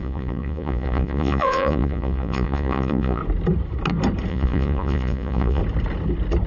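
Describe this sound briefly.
Gusty wind buffeting the microphone and choppy harbour water slapping against a small boat's hull, giving a low, uneven rumble.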